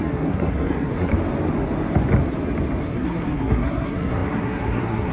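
Kawasaki R160B subway train with Alstom propulsion running at speed through a tunnel: a steady, deep rumble of wheels on rail with a few faint ticks.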